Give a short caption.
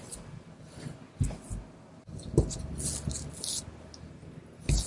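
Butcher's knife slicing fat and sinew away from a raw wagyu beef knuckle, with soft wet cuts and scrapes, and a few dull taps as cut pieces of meat are set down on the cutting board.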